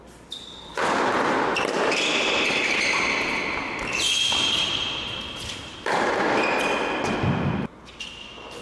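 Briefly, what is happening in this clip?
Tennis rally on an indoor hard court.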